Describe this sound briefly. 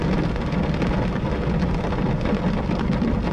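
Rain falling on a glass window pane: a steady patter of many drops on the glass, with one sharper tap late on.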